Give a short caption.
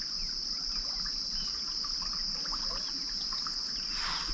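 Steady high-pitched insect chorus.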